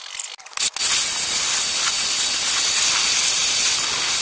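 Jet of water from a handheld spray nozzle hissing steadily against a soapy alloy wheel, rinsing it off. The spray starts about half a second in, after a few light knocks.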